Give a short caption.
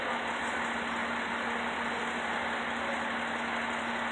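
Tower ladder fire truck's engine idling: a steady drone with a constant low hum underneath.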